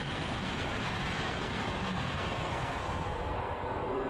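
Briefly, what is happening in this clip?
Tejas Rajdhani Express, hauled by a WAP-7 electric locomotive, running through a station at speed.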